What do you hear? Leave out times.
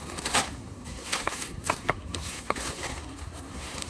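Dry leaf litter on the forest floor crackling and rustling, with a string of irregular short clicks and crunches as it is stepped on and handled.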